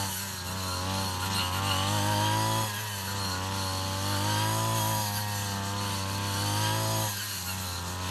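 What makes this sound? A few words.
brush cutter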